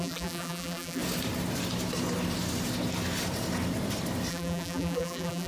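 Sticky, oiled bread dough being pulled and scraped out of a plastic container into a glass baking dish by a gloved hand: soft wet squelches and small scattered clicks, with one sharper click about four and a half seconds in. A faint steady hum runs underneath.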